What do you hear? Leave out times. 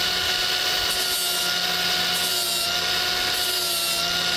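Angle grinder with a 60-grit flap wheel grinding fiberglass, beveling a shallow indentation around filled screw holes.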